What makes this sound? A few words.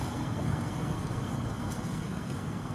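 knife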